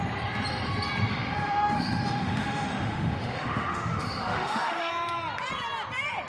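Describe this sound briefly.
Sounds of a basketball game in an echoing sports hall: sneakers repeatedly squeaking in short chirps on the court floor, the ball bouncing, and players and spectators calling out.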